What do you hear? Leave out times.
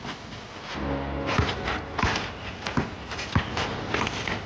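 Basketball being dribbled on a concrete court.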